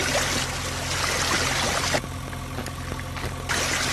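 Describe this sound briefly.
A steady idling engine hum, with water trickling and pouring.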